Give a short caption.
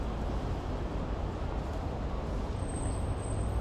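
Steady city street traffic noise.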